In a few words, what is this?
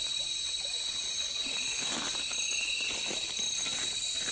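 insects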